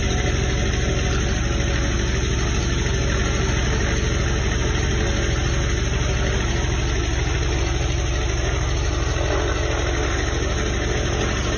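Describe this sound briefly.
Wright R-2600 fourteen-cylinder radial engine of a B-25 Mitchell running steadily on its first run after a complete overhaul, heard from inside the cockpit.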